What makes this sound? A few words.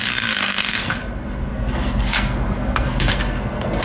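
welder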